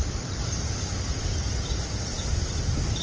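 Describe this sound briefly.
Outdoor ambience.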